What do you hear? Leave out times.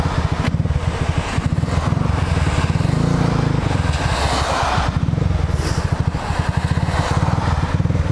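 Motorcycle engine running steadily at low road speed, heard close up on the bike, with a rushing noise over it that swells now and then.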